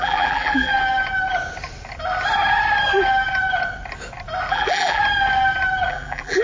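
Rooster crowing: four long, drawn-out crows one after another, each slowly falling in pitch, with a sharp louder call in the middle.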